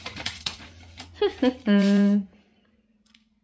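Paper envelope being opened by hand and a folded sheet pulled out: a run of light paper crinkling and rustling, then a short hummed "mmm" about one and a half seconds in.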